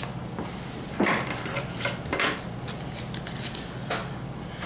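Pokémon trading cards being handled and sorted by hand: a few short swishes and clicks of card stock, the loudest about a second in, over a steady low hum.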